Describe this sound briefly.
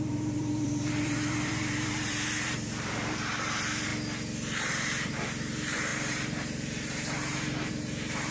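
Truck-mounted carpet-cleaning unit running with a steady drone while its upholstery hand tool sprays and vacuums across a microfiber chair. The hissing of spray and suction comes and goes with each pass of the tool.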